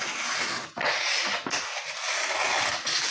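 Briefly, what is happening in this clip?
Kitchen knife blade drawn through the edge of a held sheet of paper in a sharpness test.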